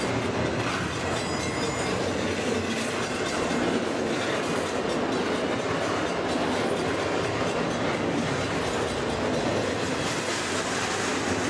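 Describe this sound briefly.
Double-stack intermodal container cars of a freight train rolling past close by: steel wheels on the rails making a steady, loud rolling noise.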